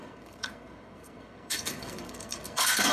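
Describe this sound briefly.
Handling noise from a solar panel with a metal mounting plate being turned over in the hands: light clinks and knocks.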